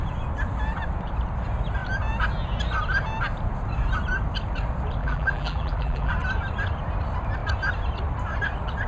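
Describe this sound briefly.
Guinea fowl calling.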